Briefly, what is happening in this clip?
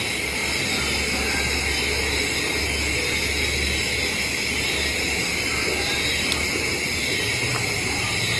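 Steady background hiss.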